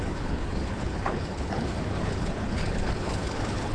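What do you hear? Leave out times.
Heritage diesel train running.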